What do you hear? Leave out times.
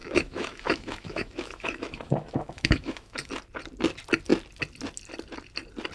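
Close-miked chewing of crispy fried chicken: a dense run of crunches from the crackling coating, continuing throughout.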